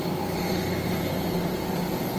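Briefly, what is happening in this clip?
Jet airliner noise: the steady rumble of the cabin.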